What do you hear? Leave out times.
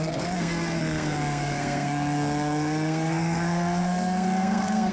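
A car doing a burnout: the engine revs up and down a few times.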